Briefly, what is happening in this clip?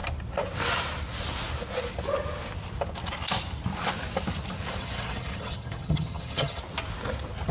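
Handling sounds of work under a car bonnet: scattered light clicks and knocks of a screwdriver and plastic engine-bay parts.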